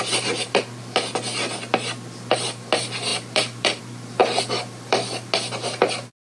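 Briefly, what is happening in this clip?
Chalk writing on a chalkboard.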